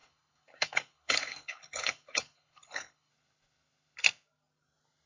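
Loose metal-and-plastic laptop charger adapter tips clattering and clicking against each other as hands rummage through a cardboard box of them: a string of short rattles, with one sharper click about four seconds in.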